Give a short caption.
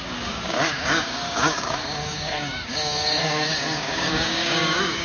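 Two-stroke engines of 50cc motocross bikes racing past.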